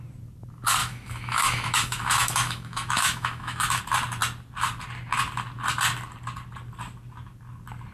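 Plastic 3x3 Rubik's Cube being twisted by hand in quick, irregular turns during a solve, its layers clicking and clacking. The turns thin out and go quieter near the end.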